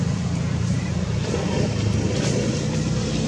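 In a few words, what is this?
vehicle engine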